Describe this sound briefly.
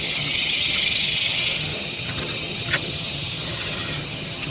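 A steady high insect drone that swells and eases.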